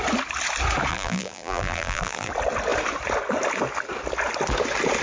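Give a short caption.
Two dogs, a Great Pyrenees and a pyredoodle, splashing and churning through shallow muddy pond water as they play-fight.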